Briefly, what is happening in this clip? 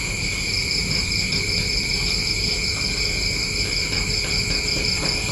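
Crickets chirping in a steady, fast-pulsing trill.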